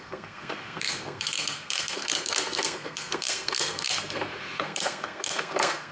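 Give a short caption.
Irregular run of sharp metal clicks and clinks from a bolt, washer and earthing strap being fitted to a motorcycle frame.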